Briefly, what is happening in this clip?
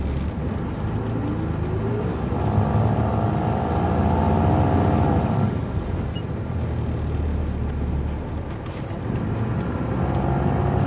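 MCI D4500CL coach's Caterpillar C13 diesel engine heard from on board, running at a steady low hum.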